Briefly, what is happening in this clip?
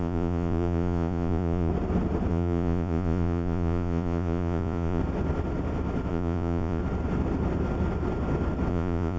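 Interior of a 1998 New Flyer D30LF diesel transit bus underway.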